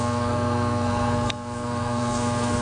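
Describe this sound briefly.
Steady electrical hum of substation transformers: a low buzz with many evenly spaced overtones.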